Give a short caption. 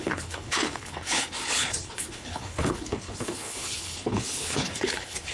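Cardboard packaging being handled: irregular scrapes, rustles and light knocks as a charger and its cardboard holder are pulled out of a box.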